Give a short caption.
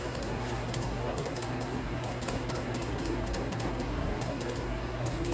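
Guinea pig feeding at the bowl and bottle: many small, irregular crisp clicks over a steady low hum.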